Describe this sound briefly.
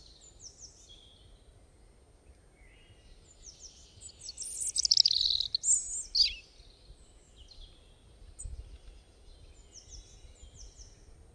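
Songbirds chirping and trilling in short, high-pitched bursts separated by pauses, over a faint low hum.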